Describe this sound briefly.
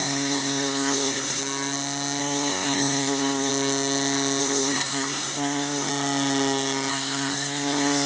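Stel Max 403S pulse MIG welder arc laying a continuous bead on aluminum pipe with 1.2 mm ALSi5 wire under straight argon: a steady, loud buzz that wavers slightly in pitch.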